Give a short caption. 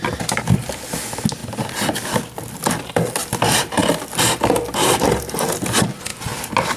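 A cardboard shipping box being handled and opened by hand.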